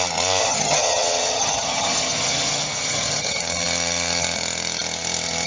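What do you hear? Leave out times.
Petrol brush cutter fitted with a metal blade, running and cutting grass. The engine pitch wavers up and down.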